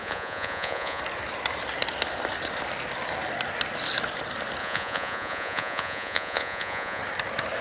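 HO-scale model freight train rolling along the track, heard from a camera riding on the train: a steady rolling rattle with irregular small clicks from the wheels on the rails.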